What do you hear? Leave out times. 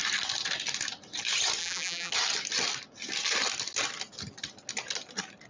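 Foil-lined wrapper of a trading card pack being torn open and crinkled by hand.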